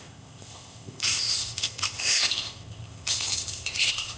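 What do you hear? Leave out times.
Plastic Hot Wheels track pieces being handled and shifted, clattering and clicking in several short bursts.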